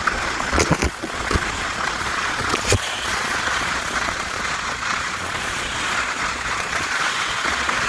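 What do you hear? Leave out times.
Skis sliding and scraping over packed snow.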